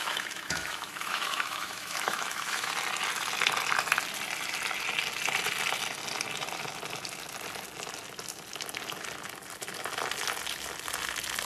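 Boiling water pouring in a continuous stream from a kettle into a stainless steel bowl of tomatoes, splashing steadily over them.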